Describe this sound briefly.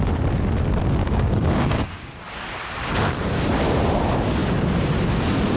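Wind blasting over a skydiver's helmet-camera microphone in freefall.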